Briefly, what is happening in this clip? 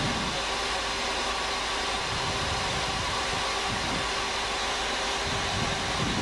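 Boeing 737-800 flight-deck background noise in flight: a steady rush of airflow and air-conditioning air with a faint steady hum.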